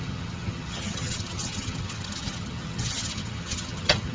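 Thin plastic bag crinkling and rustling in several irregular spells as a small coffee scoop in its bag is pulled out of a foam box insert, with one sharp light tap just after the rustling stops.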